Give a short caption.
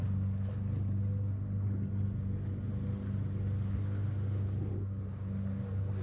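Small tour boat's engine running with a steady low hum.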